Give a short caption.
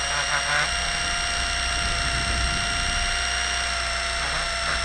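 Blade 120 SR micro RC helicopter's electric motors and drive gears whining steadily, heard from a camera on board in flight, the pitch dipping briefly now and then as the throttle changes.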